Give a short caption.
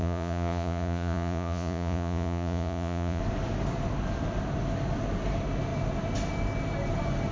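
Supermarket background noise: a steady low rumble with a constant mid-pitched hum, faint voices, and a few short clicks and clatters.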